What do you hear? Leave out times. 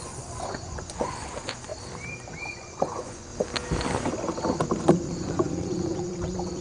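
Small boat on open water: faint water movement against the hull with scattered light knocks and clicks.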